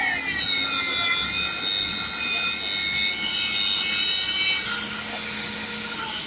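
Magnetic drill's electric motor whining under load while its cutter bores a 25 mm hole through a 20 mm steel base plate. The pitch dips sharply at the start, then holds fairly steady, and falls away near the end.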